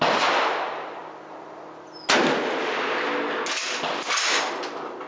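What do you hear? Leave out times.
Rifle shots ringing out across an open range.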